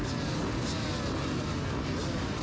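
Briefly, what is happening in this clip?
Motocross dirt bike engine racing, its pitch rising and falling repeatedly as the throttle opens and closes.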